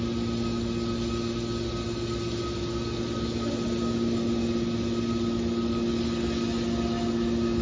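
TCM hydraulic metal scrap baler running, its power unit giving a steady hum of two low tones with a fainter higher whine; a lower rumble underneath drops away about halfway through.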